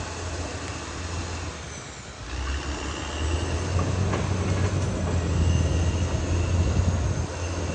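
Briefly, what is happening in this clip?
Caterpillar D6R XL crawler bulldozer working: its diesel engine runs with a steady low drone under a high-pitched whine.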